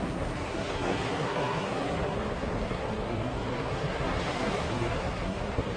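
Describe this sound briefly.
Ocean waves and surf washing steadily, with wind.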